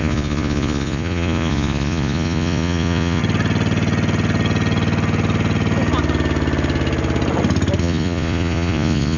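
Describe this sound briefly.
Kubota ER65 single-cylinder diesel engine running steadily.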